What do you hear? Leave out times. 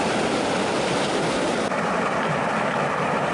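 A shallow stream running over rocks and a small cascade, a steady rush of water.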